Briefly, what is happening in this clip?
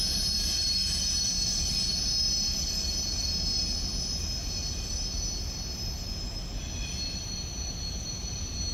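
CSX freight train's cars rolling past with a steady high-pitched wheel squeal.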